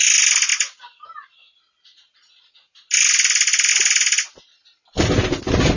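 Caged murai air mancur songbird giving two sharp, harsh rasping calls: a short one, then a longer one about three seconds later. Near the end a rougher, deeper burst of noise follows.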